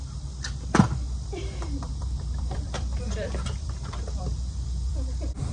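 A stunt scooter landing a jump on a concrete path: one sharp clack about half a second in, then a low steady rumble of its wheels rolling that cuts off near the end, with faint voices in the background.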